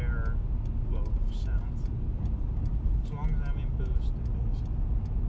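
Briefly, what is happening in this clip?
A 2004 Seat Ibiza 1.8 20-valve turbo four-cylinder being driven, heard from inside the cabin: a steady low engine and road rumble.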